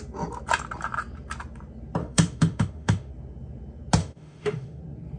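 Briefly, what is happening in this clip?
Eggshells tapped and cracked against the rim of a bowl: a string of sharp clicks.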